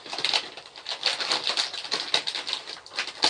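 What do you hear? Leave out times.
A plastic snack packet being handled and pulled open, crinkling and crackling in a run of small clicks.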